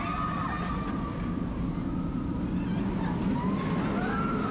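Inverted roller coaster train rumbling along its track, with riders screaming in long, wavering cries that rise and fall, one near the start and another about four seconds in.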